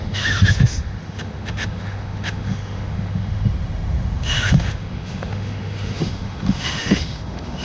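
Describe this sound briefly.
Small RC rock-racer truck crawling over wooden planks: tyres and chassis scraping and knocking on the wood, with a low rumble underneath, several short bursts of scratchy noise and a few sharp clicks, amid dry leaves crackling.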